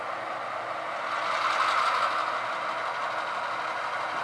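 Simulated diesel engine sound from an HO scale model locomotive's sound decoder as the locomotive moves off, swelling about one and a half seconds in and then settling, with a faint tone repeating about twice a second.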